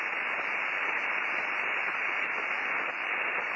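Steady hiss of band noise from an HF amateur radio transceiver's speaker on the 20-metre band, with no clear signal coming through. The hiss is muffled, with nothing above about 3 kHz, as heard through a single-sideband receiver's filter.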